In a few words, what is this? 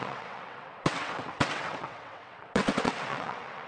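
fireworks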